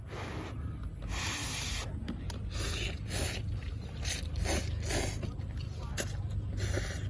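A person slurping noodles: a run of short, noisy sucking slurps, one every half second to a second, with a sharp click about six seconds in and a steady low rumble underneath.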